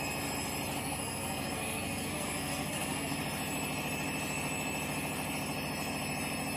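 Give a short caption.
Front-loading washing machine on its final spin: the drum turning at speed with a steady motor hum, a rumble from the drum and a fixed high-pitched whine.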